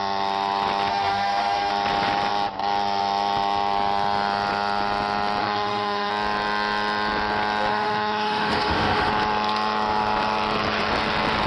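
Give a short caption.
Moped engine pulling up to speed.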